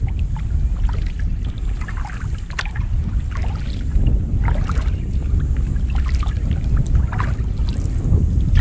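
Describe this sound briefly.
Wind buffeting a microphone low on a kayak, with irregular splashes and drips from a paddle working the water.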